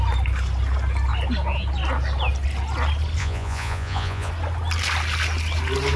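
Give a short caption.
Small water sounds as a hand net is worked through a weedy pond, over a steady low rumble.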